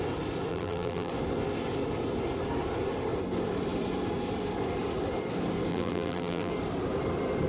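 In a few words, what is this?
balloon burner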